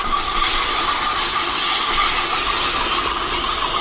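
A hot butter-and-flour roux sizzling steadily in a pan as chicken stock is poured in and whisked through it.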